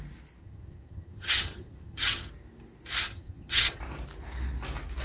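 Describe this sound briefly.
Short hisses from an aerosol lubricant can sprayed through a red straw into the rusted, jammed pivot of a pair of pliers.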